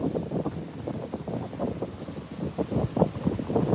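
Wind buffeting the phone's microphone, a low irregular rumble in gusts.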